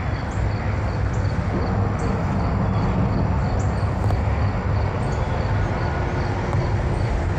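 Crickets chirping in a steady rhythm, about three chirps a second, over a low steady rumble.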